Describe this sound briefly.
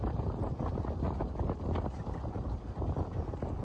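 Wind buffeting the microphone over the steady rumble and rattle of a wooden handcart rolling fast on asphalt.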